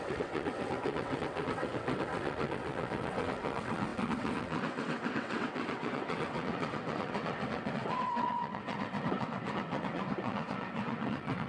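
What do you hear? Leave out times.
Great Northern Railway N2 class 0-6-2T steam tank engine working its train.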